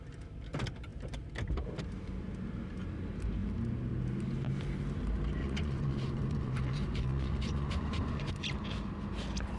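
Low steady hum of a car idling, heard from inside the cabin, with a few sharp clicks scattered through it.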